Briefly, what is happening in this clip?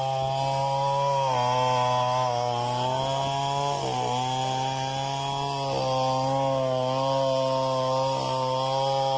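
Stihl 070 two-stroke chainsaw ripping lengthwise through a log in a freehand milling cut, running steadily under load. Its pitch dips and wavers several times as the bar bogs and recovers in the wood.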